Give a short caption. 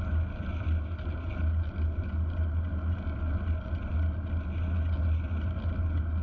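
Steady wind rumble on a bike-mounted GoPro's microphone, with the mountain bike rolling along tarmac at race pace.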